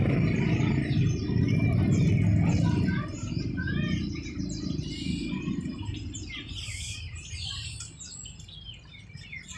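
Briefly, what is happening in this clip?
Many caged birds chirping and twittering in quick, overlapping calls.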